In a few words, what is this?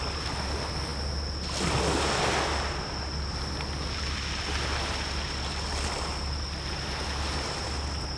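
waves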